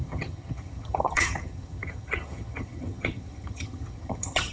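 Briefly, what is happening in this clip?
A person biting into a chicken tender and chewing it: faint, irregular chewing and mouth sounds, a few louder than the rest.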